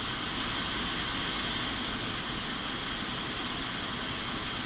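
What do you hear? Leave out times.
Steady airliner cabin noise on descent: engine drone and rushing airflow heard from inside the cabin, with a few faint steady whining tones over it.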